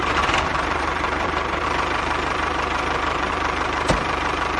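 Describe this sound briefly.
An engine running steadily.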